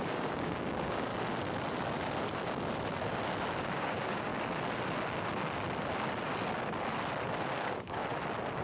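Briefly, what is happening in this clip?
Heavy, steady wind rush buffeting the microphone.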